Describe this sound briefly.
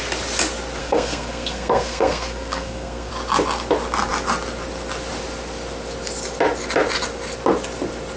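Kitchen knife trimming the excess crust from the edge of a pie: scattered, irregular clicks and scrapes as the blade works around the rim.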